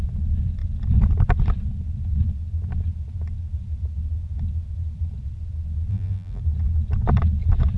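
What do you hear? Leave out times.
Vehicle cabin noise while driving a rough dirt trail: a steady low engine and tyre drone, with scattered knocks and rattles as the vehicle jolts over bumps.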